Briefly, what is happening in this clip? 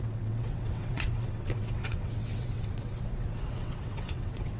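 Trading cards being handled and flipped through by hand, giving a few short sharp clicks and snaps, over a steady low hum.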